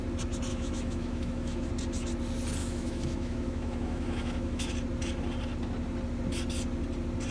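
Felt-tip marker scratching across paper in several quick runs of short strokes with pauses between, colouring in a drawing, over a steady low hum.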